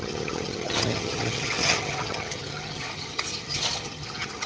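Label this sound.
engine, net splashing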